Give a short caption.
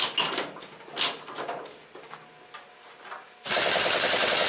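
Hydraulic bottle jack on a benchtop plastic injection press being pumped by its long handle.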